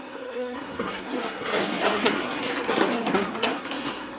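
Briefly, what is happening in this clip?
Caterpillar 336F LN excavator running steadily.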